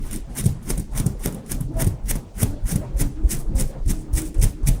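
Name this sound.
eyebrow pencil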